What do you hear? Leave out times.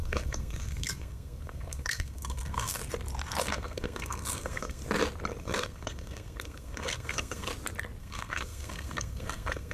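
Close-miked chewing of ketchup-dipped french fries: biting and crunching with a dense run of small mouth clicks and crackles.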